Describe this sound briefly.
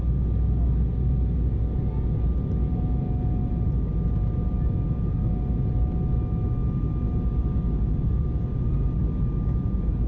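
Steady roar of a jet airliner heard from inside the passenger cabin during its descent to land: engine and airflow rumble, with two faint steady high tones from the engines above it.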